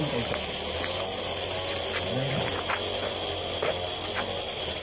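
Steady high-pitched chorus of crickets, with a few faint clicks.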